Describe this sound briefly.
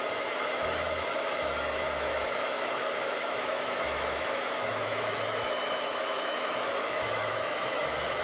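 Handheld hair dryer running steadily, blowing on a wet cat to dry its fur, with an uneven low rumble coming and going underneath.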